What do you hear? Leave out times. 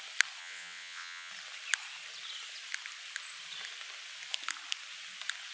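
Outdoor ambience in light rain: a steady soft hiss with scattered, irregular sharp drip ticks and a few faint bird chirps.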